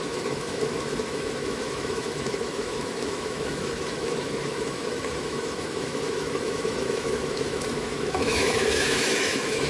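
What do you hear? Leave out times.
Chicken frying in oil in a clay pot, stirred with a spoon: a steady sizzle.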